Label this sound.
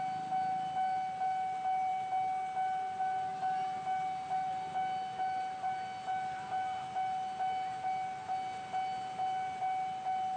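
crossing bell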